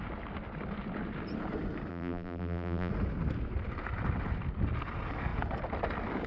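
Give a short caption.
Cube Stereo Hybrid 160 e-mountain bike ridden along a dirt trail: a continuous rumble of tyre noise and wind buffeting the microphone, swelling and easing with speed.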